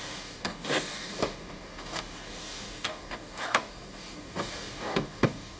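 About a dozen light clicks and knocks at irregular intervals, from handling the Hach Lange DR 6000 UV-VIS spectrophotometer: its hinged sample-compartment lid is opened and shut while a hand reaches into the compartment. The loudest pair of knocks comes about five seconds in, as the lid is closed.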